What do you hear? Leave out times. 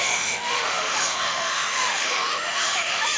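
Crowd of football spectators in the stands shouting and cheering through a play, many voices overlapping.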